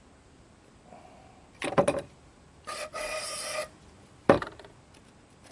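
Metal carburetor parts from an old Briggs & Stratton small engine being worked over with hand tools during cleaning: a few rattling clicks, a harsh rasping noise lasting about a second, then a single sharp knock.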